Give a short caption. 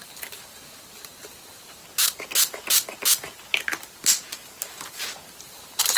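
Irregular clicks, knocks and paper rustling of craft materials and small objects being handled and moved about.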